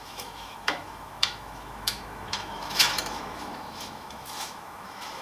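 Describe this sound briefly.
Canvas webbing strap being pulled through and fastened with its metal buckle around a shovel handle held in brackets on a metal body panel: a string of sharp clicks and knocks from the buckle, handle and bracket, with the strap rubbing.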